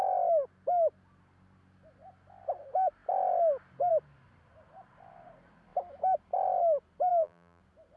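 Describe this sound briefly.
Spotted dove cooing.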